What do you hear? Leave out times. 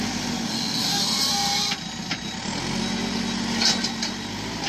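JCB 3CX backhoe loader's diesel engine running steadily while the front loader works, with several short high hissing noises over it.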